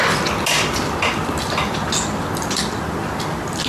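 Eating sounds: a few sharp, wet mouth clicks and smacks as a piece of seafood is bitten and chewed, the loudest right at the start and another just under a second later, then fainter ones.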